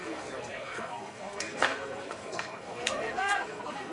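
Indistinct voices of several people chattering and calling out, with one higher-pitched call near the end and two sharp knocks, one just before the middle and one about three seconds in.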